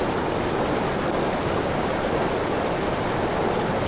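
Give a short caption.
Shallow mountain creek rushing over rocks in small rapids: a steady, even wash of water.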